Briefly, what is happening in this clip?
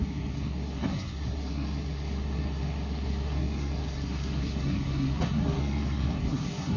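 Bobcat MT85 mini track loader's 24.8 HP Kubota diesel engine running steadily while the machine drives and turns on its rubber tracks, the engine note shifting several times with load.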